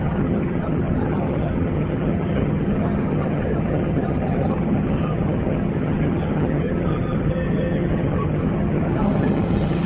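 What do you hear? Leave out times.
Propeller airplane's piston engine running steadily, heard from inside the small cabin.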